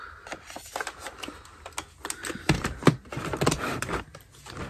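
Light, irregular clicking and rattling of a 1:16 RC M5A1 Stuart tank's plastic tracks and working suspension being handled, with a couple of louder knocks about two and a half seconds in; the tracks are loose enough to need tensioning.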